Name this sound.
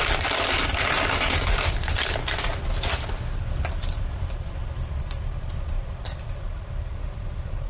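plastic bag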